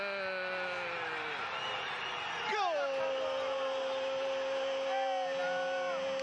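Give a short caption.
Football TV commentator's goal call: a shout falling in pitch.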